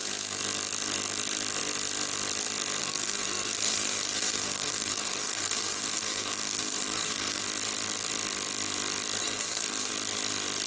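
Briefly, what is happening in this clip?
Pulsed AC MIG welding arc on aluminium from an EWM Titan XQ 400 AC puls power source: a steady hiss over a hum of many steady tones.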